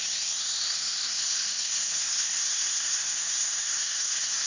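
Diced pork shoulder sizzling in hot oil in a nonstick wok: a loud, steady hiss as the meat sears and firms up, cutting off suddenly at the end.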